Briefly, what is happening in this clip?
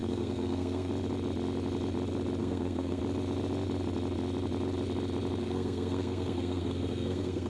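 Yamaha XS650 parallel-twin engine of a vintage racing sidecar outfit idling steadily, heard close up from the rig.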